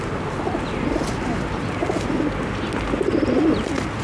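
Pigeon cooing in low wavering phrases, growing louder near the end, with a few faint high chirps.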